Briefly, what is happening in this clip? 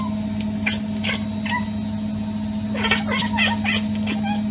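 Domestic cat chattering.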